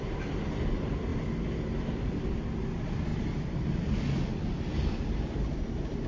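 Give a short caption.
A New York City subway car running, heard from inside: a steady rumble of wheels on the rails, a few sharp clacks, and a faint high wheel squeal.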